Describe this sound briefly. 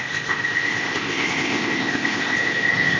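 Steady background noise of a car body repair workshop.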